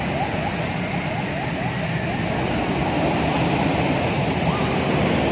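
Steady outdoor background noise, a low rumble with hiss. A run of quick short rising chirps, about three a second, sounds over it in the first couple of seconds.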